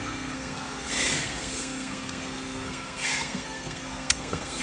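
A sharp click about four seconds in as a RAM module is pressed into a motherboard's memory slot. Under it runs a steady machine hum, with short hissing rushes about every two seconds.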